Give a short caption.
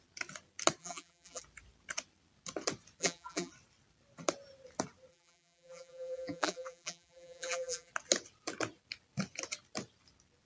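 Turkeys pecking and tearing at sprouted wheat grass in a plastic crate: faint, irregular clicks and snips of beaks.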